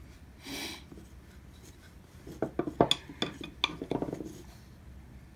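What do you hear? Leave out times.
A steel wood chisel being picked up and handled at the workbench.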